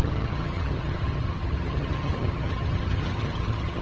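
Vehicle driving along: a steady low rumble of engine and road noise.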